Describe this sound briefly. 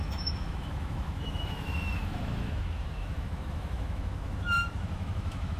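Road traffic: a steady low rumble of engines.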